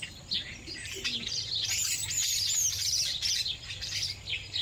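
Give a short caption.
Many small birds chirping in quick, overlapping calls, with pigeons cooing low and repeatedly underneath for much of the first two-thirds.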